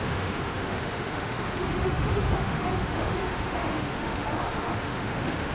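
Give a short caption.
Rain falling steadily in a thunderstorm wind squall: an even, unbroken hiss.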